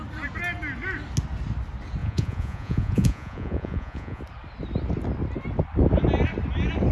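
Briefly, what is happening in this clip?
Youth football match sounds: distant shouts of players on the pitch, a few sharp knocks like the ball being kicked, and a low rumble from wind on the microphone.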